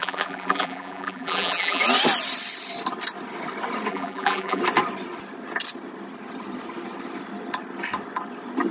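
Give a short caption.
Wooden blocks and metal bar clamps being handled on a tile floor: scattered knocks and clicks.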